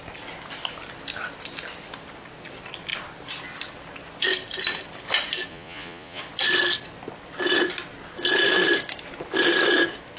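Soda sucked from a can through a metal straw in a series of slurping pulls about a second apart, each a noisy gurgle with the same steady whistle-like note: the can is running dry, and air is drawn in with the last of the soda. Faint clicks of chewing and chopsticks come before it.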